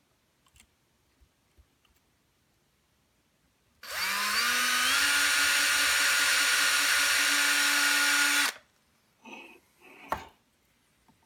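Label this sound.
drill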